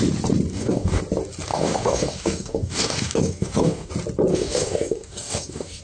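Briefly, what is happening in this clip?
Freshly dug potatoes being handled and cleaned by hand: irregular rustling and scraping of soil with soft knocks as potatoes are moved and set down.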